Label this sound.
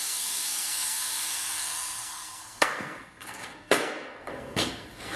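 air grinder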